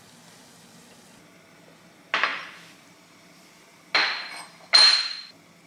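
Kitchenware clattering: three sharp knocks, the last two close together and each with a brief high ring.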